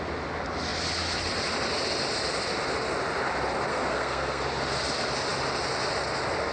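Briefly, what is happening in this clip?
Distant LDE2100 (060-DA) diesel-electric locomotive with its Sulzer engine, a low steady drone under a continuous rushing noise.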